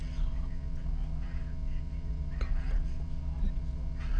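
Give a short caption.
Steady electrical mains hum, a low even drone with a stack of overtones, and a faint distant voice now and then beneath it.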